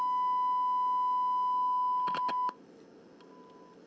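A steady pure test tone from a signal generator's modulation, coming through the Viscount tube radio's audio while a signal is injected into its FM IF stage. A few crackling contact clicks from the probe sound near the middle, and the tone cuts off suddenly about two and a half seconds in.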